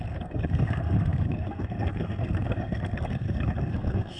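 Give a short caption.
Scuba diver breathing through a regulator underwater.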